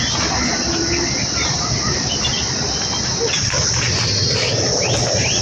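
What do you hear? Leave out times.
A steady high insect drone in the surrounding scrub, with faint scattered crackles of footsteps in dry leaf litter.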